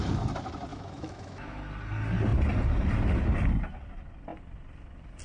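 Off-road pickup truck's engine working on a rough track; its revs rise in a louder surge a little after one and a half seconds in and drop away about three and a half seconds in.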